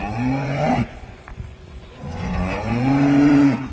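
Cow mooing: two long moos that rise and then fall in pitch, the first ending about a second in, the second starting a little after two seconds and ending shortly before the end.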